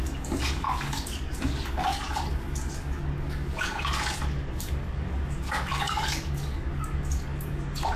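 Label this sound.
water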